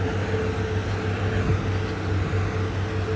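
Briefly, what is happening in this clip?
Diesel engine of a heavy road-building machine running steadily: a constant low drone with a steady higher whine above it.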